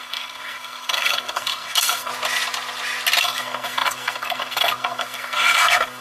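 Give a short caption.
Irregular clicks and clatter of small metal parts on a wooden tabletop: propeller nuts, washers and a nut driver being handled as quadcopter propellers are unscrewed, flipped upside down and refitted.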